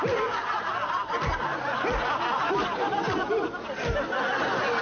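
A run of about six farting noises, each a blurt that falls in pitch, over restaurant chatter.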